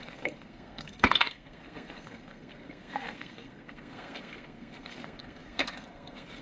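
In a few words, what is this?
concrete rubble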